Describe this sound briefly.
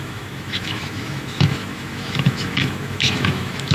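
Handling noise on a workbench: a handful of light, scattered clicks and knocks.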